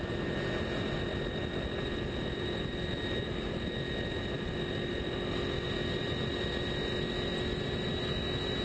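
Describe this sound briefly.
Honda VFR 800's V4 engine running at a steady road speed, heard from low beside the front wheel. Heavy wind and road rush covers a steady whine that holds nearly the same pitch throughout.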